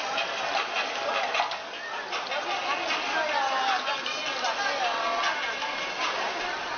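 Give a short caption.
Busy market chatter: several people talking at once in the background. Oil sizzles and crackles on a griddle where mung bean pancakes are frying.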